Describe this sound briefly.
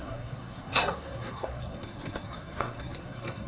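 Metal spoon clinking against a small ceramic bowl as salad dressing is stirred: a few irregular clinks with a brief ringing.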